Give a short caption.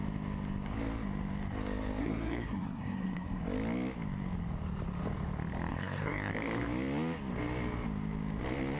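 Honda CRF250R single-cylinder four-stroke dirt bike engine under hard riding.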